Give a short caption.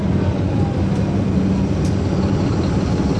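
The Caterpillar C13 ACERT diesel engine of a NABI 416.15 transit bus running steadily, heard from inside the bus.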